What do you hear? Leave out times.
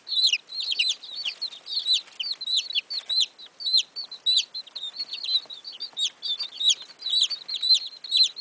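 A brood of baby chickens peeping.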